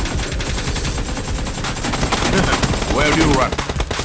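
Rapid automatic gunfire, many shots a second in quick succession with no letup.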